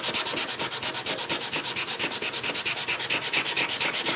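Sandpaper rubbed by hand over a small wooden blank in quick, even back-and-forth strokes.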